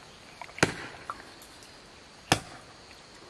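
A man gulping water from a metal jug: two loud, sharp swallows, the first about a second in and the second about a second and a half later.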